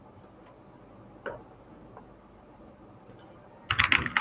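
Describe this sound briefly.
Typing on a computer keyboard.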